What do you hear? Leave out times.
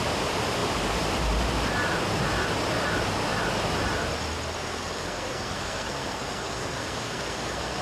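Steady outdoor rushing ambience of wind or distant water.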